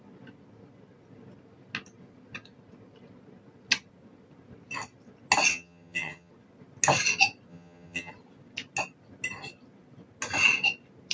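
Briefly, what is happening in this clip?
Eating noodles: scattered slurps and chewing, with a fork clicking and clinking against a ceramic bowl.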